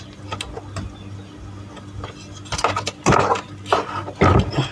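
Metal clinks and knocks as a washing-machine motor and its steel mounting bracket are handled and set down on the machine's metal base plate. Faint small clicks come first, then a few louder clatters in the second half, with the sharpest knock near the end.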